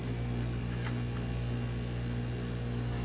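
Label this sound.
heat pump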